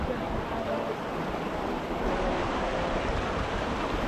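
Shallow mountain stream running over stones, a steady rush of water.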